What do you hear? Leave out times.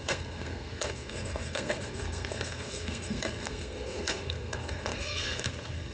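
Irregular sharp clicks and snaps of a Lenovo Y460 laptop's plastic hinge-cover panel being pried and worked loose by hand.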